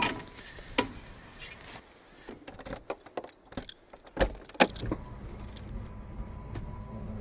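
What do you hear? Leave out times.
Metal clicks and clinks of the camper's aluminium entry-step legs being adjusted and set on the ground.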